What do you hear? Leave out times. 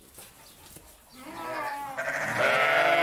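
Sheep bleating over and over.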